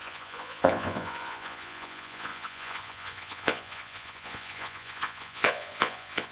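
Rice stir-frying in a large metal wok: a low sizzle under a metal spatula scraping and knocking against the pan. A loud sharp knock comes about half a second in, and a few knocks near the end leave the wok ringing briefly.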